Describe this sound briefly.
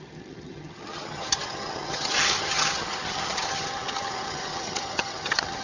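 Small battery-powered gear motor in a flying ghost toy being switched on.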